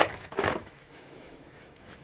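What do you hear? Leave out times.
Red fox biting and tearing at a cardboard box.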